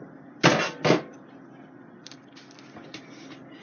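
Two knocks, about half a second apart, of a hard plastic hydroponic reservoir bumping against a stainless steel sink as it is set down, followed by a few faint ticks.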